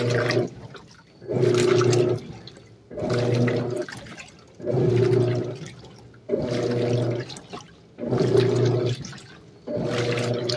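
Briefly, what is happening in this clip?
Electrolux LAC 12 top-loading washing machine agitating clothes in a full tub of water.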